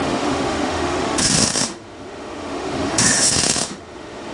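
MIG welder striking two short tack welds on steel struts, each a crackling burst of about half a second, roughly a second and a half apart.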